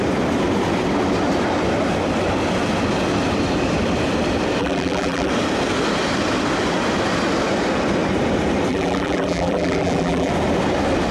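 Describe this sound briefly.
Intermodal container freight train wagons rolling past close by: a steady, loud rumble of steel wheels on the rails that runs on unbroken.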